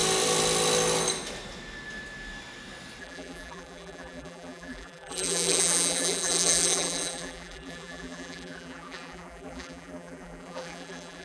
Soundscapes > Urban
Street ambience with a jackhammer from a construction site across the street. Urban outdoor work noise, steady and loud. Recorded from inside an apartment with an open window, facing a construction site across the street. No traffic or voices audible. Recorded from my place with a smartphone microphone (Samsung Galaxy S22).